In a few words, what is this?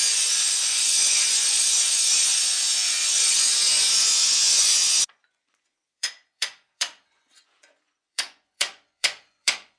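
angle grinder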